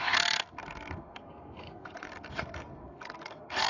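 Rotary hammer drill set to spin only, turning a thread adapter on an old wedge bolt to try to back it out. A short burst about half a second in, scattered clicks and knocks, then near the end the motor starts running steadily under load.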